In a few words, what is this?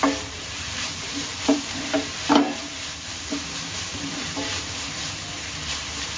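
frying food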